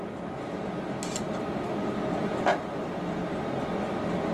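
Light metal clicks about a second in and one louder knock a little past halfway as tools are handled at the toolpost of a Vevor mini metal lathe, over a steady low hum.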